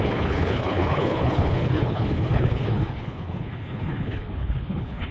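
Steel wheels of a container freight train's flat wagons rolling over the rails as the tail of the train passes, fading away from about two and a half seconds in as the train recedes.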